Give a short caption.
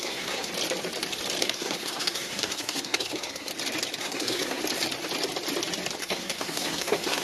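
Hail and heavy rain pelting a vehicle.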